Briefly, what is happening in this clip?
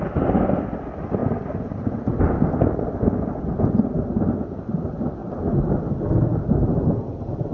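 Close thunder.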